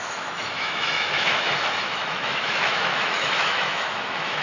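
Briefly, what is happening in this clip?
Double-stack intermodal container well cars rolling past.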